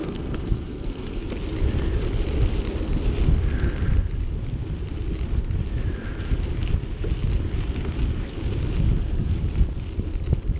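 Wind buffeting the microphone of a bike-mounted Polaroid Cube camera while riding: a loud, gusting low rumble, with faint ticks and rattles from the bicycle.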